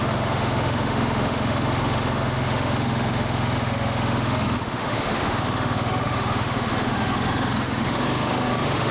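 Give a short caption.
Honda Rancher ATV's single-cylinder engine running steadily as it drives along the trail.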